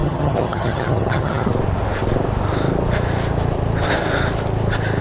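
Motorcycle engine running steadily under load as the bike pulls up a steep, rough track, with scattered clattering over the engine note.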